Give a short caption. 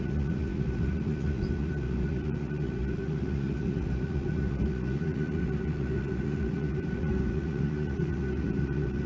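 Boeing 737-800's CFM56 jet engines heard from inside the passenger cabin: a steady, unchanging drone and rush with a constant hum.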